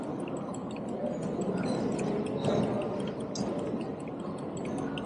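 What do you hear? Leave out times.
Busy train station ambience.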